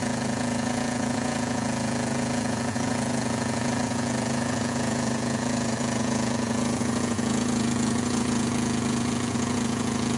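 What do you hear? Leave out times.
Cison L4-175 inline four-cylinder model engine running steadily on nitro glow fuel.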